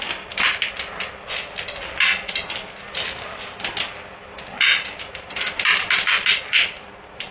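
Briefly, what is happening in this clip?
Kitchen handling noises around an aluminium pressure cooker: scattered clicks and plastic-packet rustles.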